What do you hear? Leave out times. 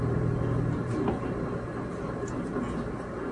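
Star San sanitizer running out of the unitank's coil into a plastic pitcher: a faint liquid hiss that slowly fades, over a low steady hum.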